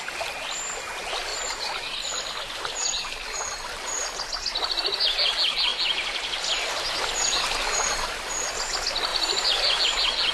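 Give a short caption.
A babbling stream with songbirds over it.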